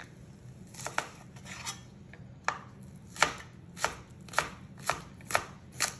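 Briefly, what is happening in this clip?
A kitchen knife chopping green onions on a plastic cutting board.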